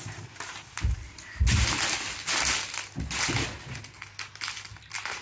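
Sheets of paper rustling and crinkling in several short bursts as they are handled, with a few soft low bumps.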